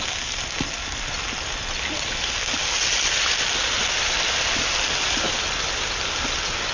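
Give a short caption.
Water poured in a circle onto rice frying with chicken in a hot plow-disc pan, sizzling hard.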